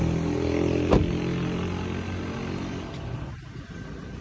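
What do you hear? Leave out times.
A motor vehicle passing close by.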